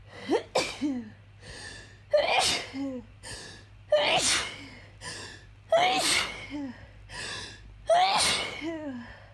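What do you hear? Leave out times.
A person sneezing in a fit.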